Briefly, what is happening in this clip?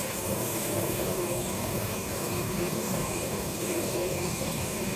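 Puffed-rice (muri) making machine running steadily: its motor and rotating perforated steel drum sieve give an even mechanical rushing noise with a low hum through it.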